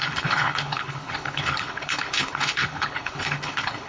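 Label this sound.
screwdriver on plastic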